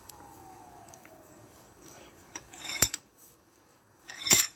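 Steel sliding handle of a cast-iron bench vise clanking twice, about a second and a half apart, the second the louder, as the vise is turned to clamp a piece of antler.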